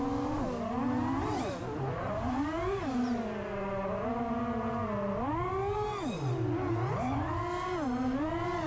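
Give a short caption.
FPV quadcopter on prototype T-Motor 2505 1850 KV motors running on 6S, its motor and propeller whine rising and falling continuously with the throttle during agile low flying.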